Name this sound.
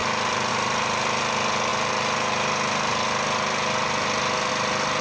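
steam engine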